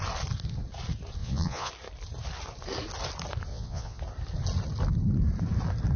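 Footsteps on dry wheat stubble, with wind buffeting the microphone as an uneven low rumble.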